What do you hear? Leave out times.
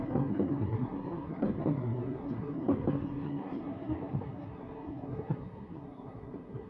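ÖBB Talent electric multiple unit running past.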